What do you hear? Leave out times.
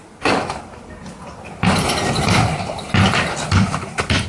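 A basketball bouncing and striking the hoop: a run of irregular sharp thuds.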